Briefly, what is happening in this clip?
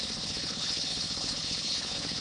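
Stationary single-cylinder diesel engine running steadily, belt-driving a large circular sawmill blade.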